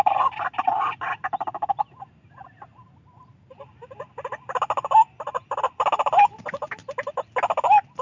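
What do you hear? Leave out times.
White-breasted waterhen calls played back through a radio as a lure.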